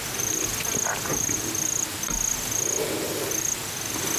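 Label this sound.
insect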